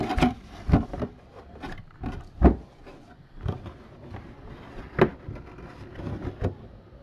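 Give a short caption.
Handling sounds from a cardboard mini-helmet box being opened and a hard plastic display cube being taken out and set down: irregular rustling with several sharp clicks and knocks.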